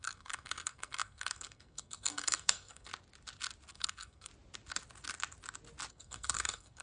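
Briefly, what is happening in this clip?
A Senegal parrot biting and crunching a prawn cracker: rapid dry crunches and crackles that come in bursts with short pauses between.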